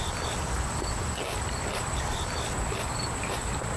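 A person chewing a bite of raw apple sweet pepper close to the microphone: a run of crisp crunches, about two a second.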